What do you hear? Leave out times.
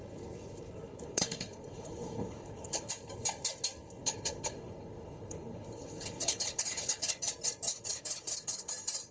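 Wire whisk clinking against a glass bowl as egg mixture is stirred and scraped out into a frying pan.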